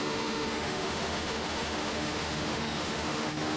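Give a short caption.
The right-hand Shvetsov ASh-82T fourteen-cylinder radial engine of an Ilyushin Il-14T running with its propeller turning.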